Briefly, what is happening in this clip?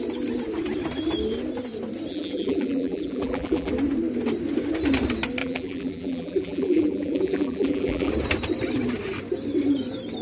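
A flock of domestic fancy pigeons cooing continuously, many low coos overlapping into a steady rolling murmur.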